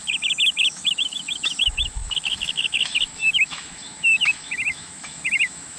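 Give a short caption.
American robin nestlings begging for food.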